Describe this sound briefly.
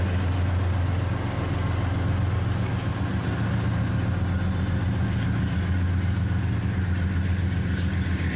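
Amtrak California diesel locomotive's engine running with a steady low drone as the train pulls out.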